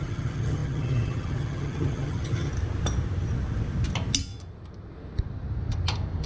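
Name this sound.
nut and gear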